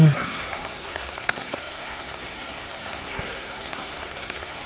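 Heavy rain falling steadily, with scattered drops ticking on nearby surfaces. A brief low voice sounds just after the start.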